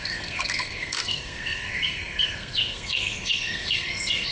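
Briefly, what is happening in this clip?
Small songbirds singing and calling in woodland, in many short chirps and whistles, with a quick run of repeated notes late on. Scattered sharp clicks run through the calls.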